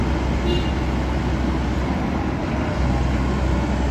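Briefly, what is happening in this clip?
Komatsu crawler excavator's diesel engine running steadily as the machine works, its low drone rising and falling in level a few times with the load, over a dense background of steady noise.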